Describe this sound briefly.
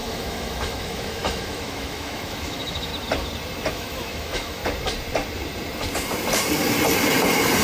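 A JR EF64 electric locomotive hauling a string of E217-series commuter cars away at low speed.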